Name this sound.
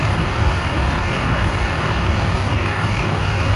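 truck engine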